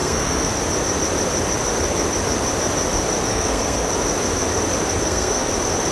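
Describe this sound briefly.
Crickets trilling in a steady, continuous high chorus over a soft breeze.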